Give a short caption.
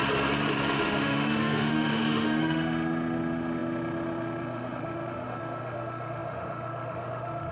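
Turin DF64P 64 mm flat-burr coffee grinder grinding beans: a steady motor hum with a grinding rattle that slowly grows quieter.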